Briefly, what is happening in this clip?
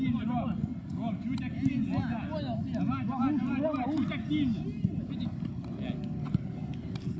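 Players' voices calling out, unintelligible, over a steady low rumble.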